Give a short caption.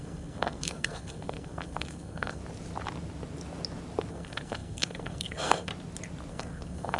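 Close-miked eating of soft chocolate cake: chewing and wet mouth clicks, with scattered short clicks and scrapes as a spoon works cake off a plastic tray. A low steady hum runs underneath.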